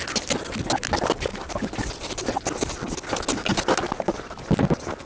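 Irregular light clicks and knocks of hand work at a siding corner post, with a few sharper knocks about a second in and again near the end.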